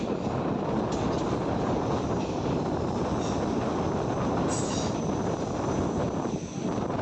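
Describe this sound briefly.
Passenger train coach running at speed: a steady rumble.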